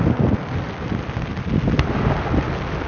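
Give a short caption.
Daytime fireworks barrage: aerial shells bursting overhead in quick succession, a continuous rumble of booms broken by many sharp cracks.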